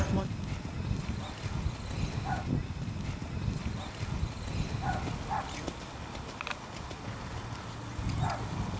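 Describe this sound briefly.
Horse's hoofbeats on a gravel lane as it is led in hand, a series of irregular thuds and small clicks.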